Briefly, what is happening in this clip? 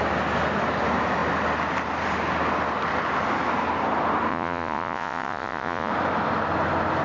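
Scania 164 580's V8 diesel running through a Zotos straight-pipe exhaust as the truck drives past, a steady, even-pitched engine drone.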